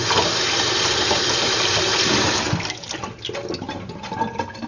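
Kitchen faucet running into a stainless-steel sink. It comes on abruptly at full flow and runs steadily for about two and a half seconds, then gives way to irregular splashing and dripping.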